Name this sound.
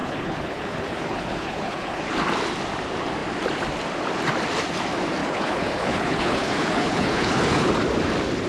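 surf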